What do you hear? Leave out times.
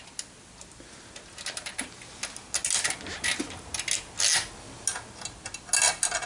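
Metal tools and transmission parts clinking and clattering on a workbench.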